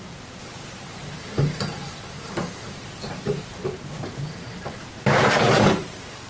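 Light clicks and handling noises of fly-tying materials being worked at a vise, then a loud rustle lasting under a second near the end.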